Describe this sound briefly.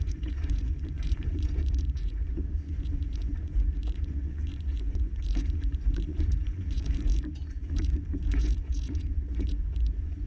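4WD driving over a rocky dirt track, heard from outside the vehicle: a steady low rumble and engine hum, with frequent short clicks and crunches of loose stones under the tyres.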